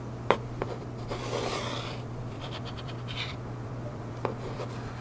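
Pencil scratching along the edge of a wooden board as it traces the board's outline onto a thin sheet, in short strokes with a few sharp clicks, the loudest about half a second in.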